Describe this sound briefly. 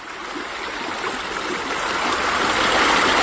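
Steady rush of falling, splashing water from a pool's water-wall feature.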